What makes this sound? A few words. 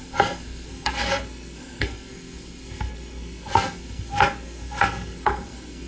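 knife chopping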